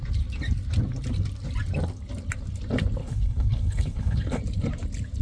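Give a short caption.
Dishes and glasses being washed by hand: water pouring and splashing, with glasses clinking now and then, over a steady low rumble.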